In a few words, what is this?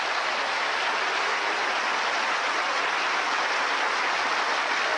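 applause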